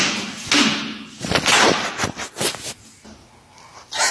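Quick shadowboxing strikes thrown close to the microphone: several short, sharp swishes of moving arms and clothing in the first three seconds, the loudest a little before two seconds in, then quiet.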